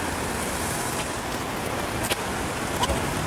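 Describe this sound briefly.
Steady city street noise of passing traffic, with a few faint clicks.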